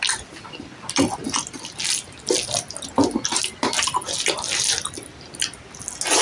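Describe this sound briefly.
Close-up wet eating sounds.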